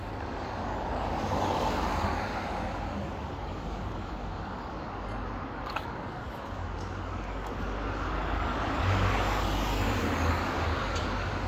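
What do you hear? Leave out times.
Street traffic.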